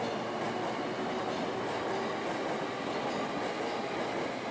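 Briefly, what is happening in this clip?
Hankyu electric commuter train moving along the platform, its wheels clattering over rail joints.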